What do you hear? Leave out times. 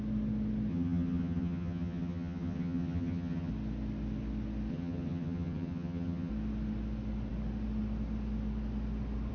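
Steady low mechanical hum with a constant drone and an even hiss, unchanging throughout.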